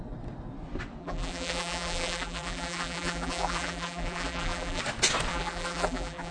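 Thick red chili paste sauce being mixed by gloved hand in a stainless steel bowl: a dense, wet churning with many small clicks, starting about a second in, with one sharper smack about five seconds in.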